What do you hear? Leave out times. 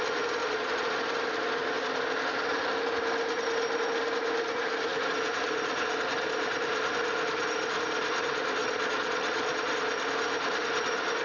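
Metal lathe running steadily, spinning a cast iron pulley blank on a mandrel, with a constant mid-pitched hum from its drive.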